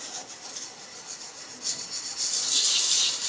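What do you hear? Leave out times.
Hands rubbing and blending dry soft pastel into thin drawing paper.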